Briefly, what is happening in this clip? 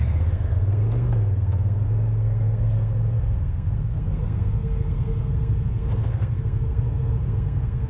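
Side-by-side UTV engines running at low speed with a steady, deep rumble as the machines crawl over rock.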